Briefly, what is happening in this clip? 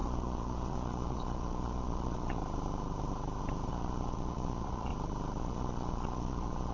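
Steady mechanical drone, engine-like, with a constant high-pitched whine over it and a few faint ticks.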